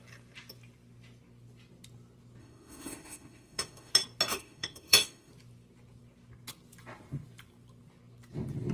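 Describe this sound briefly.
Metal spoon and fork clinking and scraping against a glass plate and a ceramic bowl while eating rice and stew: scattered sharp clinks.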